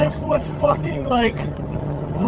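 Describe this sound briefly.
Sea-Doo personal watercraft engines running at idle, a steady low hum, with voices calling out loudly over it several times.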